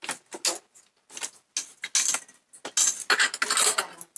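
Cups and plates being set down and moved on the shelves of a wooden kitchen cabinet: a run of short clinks and knocks, busiest about three to four seconds in.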